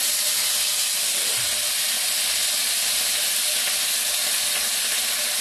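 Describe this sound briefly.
Meat sizzling as it grills, a steady crackling hiss, with a few light clicks of metal chopsticks.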